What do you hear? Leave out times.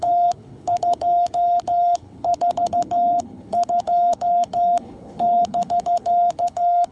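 Morse code heard as a radio's CW sidetone: a single steady beep switching on and off in dots and dashes over a quiet background while the operator sends.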